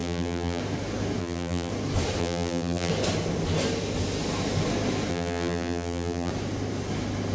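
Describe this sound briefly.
Food packing line running, a multihead weigher together with a pneumatic piston liquid filler.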